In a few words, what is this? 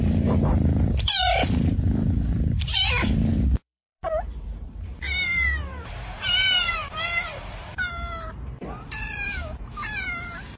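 cat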